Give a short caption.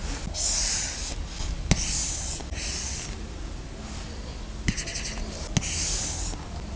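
Stylus drawing brush strokes on an iPad's glass screen.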